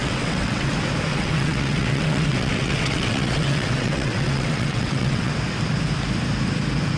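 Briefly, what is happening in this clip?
Steady low hum and rumble of outdoor background noise, with no separate events standing out.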